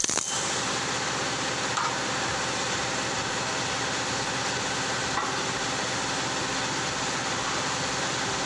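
Aluminium-cutting circular saw running free with its blade spinning and not cutting, a steady machine hum. There is a brief clatter in the first half-second.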